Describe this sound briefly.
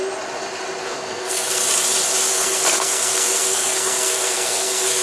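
A wood lathe spinning a maple ball with a steady hum.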